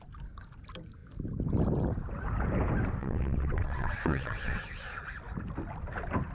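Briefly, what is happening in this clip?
Wind buffeting the microphone over water washing and splashing around a fishing kayak at sea, in uneven surges that swell and fade several times.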